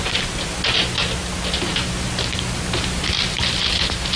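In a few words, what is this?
clicks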